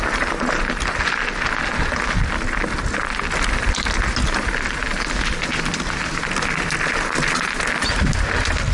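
Mountain bike rolling fast over a rough dirt and gravel track: tyres crunching, with a steady run of clicks and knocks from the bike rattling over stones, and a low rumble of wind on the microphone.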